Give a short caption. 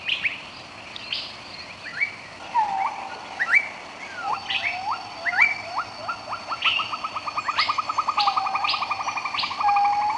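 Several birds calling: short high chirps throughout.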